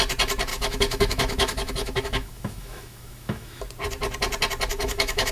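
A coin scratching the coating off a paper scratch-off lottery ticket in fast, repeated strokes, stopping for about a second and a half halfway through before carrying on.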